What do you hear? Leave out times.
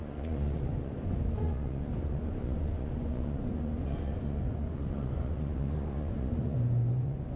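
City street traffic: a steady low rumble of vehicle engines running and passing.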